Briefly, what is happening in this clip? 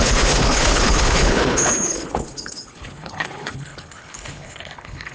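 Long burst of automatic fire from a trunk-mounted machine gun, continuous and very rapid.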